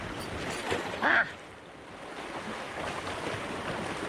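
Small sea waves washing against a rocky shoreline, with wind on the microphone as a steady rush, and one brief louder sound a little over a second in.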